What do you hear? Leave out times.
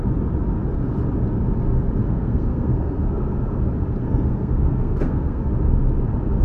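Cabin sound inside a Class 450 Desiro electric multiple unit pulling away and picking up speed.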